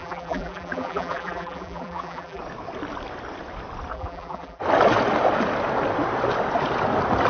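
Water moving around kayaks on a river: faint lapping and paddle drips at first, then after an abrupt break about four and a half seconds in, a louder steady rush of water.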